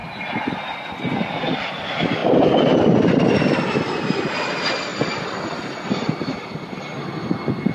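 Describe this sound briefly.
Twin-engine business jet flying past low and climbing away.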